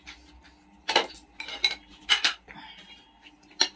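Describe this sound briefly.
Spoons clinking against dinner plates: scattered sharp clinks.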